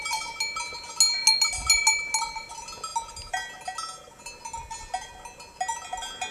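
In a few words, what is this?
sheep bell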